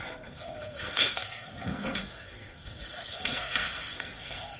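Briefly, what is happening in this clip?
An Asian elephant walking through jungle undergrowth: leaves and brush rustling.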